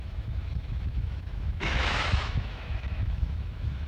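A short burst of hissing gas venting from the fuelled Falcon 9 or its pad about two seconds in, lasting under a second and fading quickly, over a steady low rumble.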